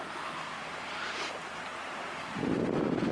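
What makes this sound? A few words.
wind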